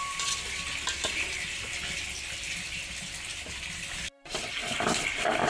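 Stone roller grinding spice paste on a flat grinding stone (shil-nora): gritty back-and-forth scraping strokes that start about four seconds in, after a brief silence. Before that there is only faint background noise that fades away.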